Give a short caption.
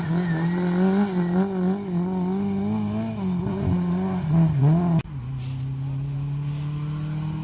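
Rally car engine revving hard, its note rising and falling again and again as the car slides through a gravel corner, with tyres scrabbling on loose gravel.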